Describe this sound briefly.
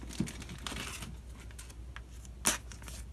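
Soft rustling and clicking of Pokémon trading cards and a plastic card sleeve being handled.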